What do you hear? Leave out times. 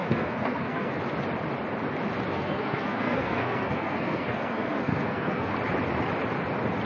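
Steady rush of moving creek water around a kayak, mixed with wind on the microphone.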